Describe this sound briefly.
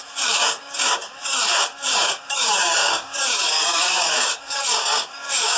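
Small angle grinder cutting through sheet steel along a scribed outline.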